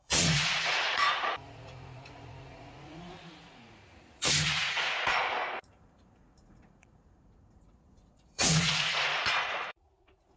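Three suppressed shots from a Blaser R8 rifle, about four seconds apart, each echoing for about a second. Roughly a second after each shot comes a fainter metallic clang of the steel gong target being hit at 300 m.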